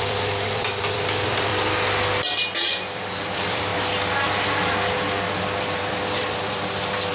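Chicken karaage deep-frying in a wok of hot oil over a gas burner: a steady sizzle under a steady hum, with a quick cluster of metal clanks from a wire strainer and ladle against the wok about two seconds in, and a few lighter clicks.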